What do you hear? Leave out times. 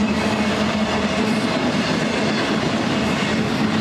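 Intermodal freight cars carrying double-stacked containers and trailers rolling steadily past, their wheels running on the rails with a constant low hum and no change in loudness.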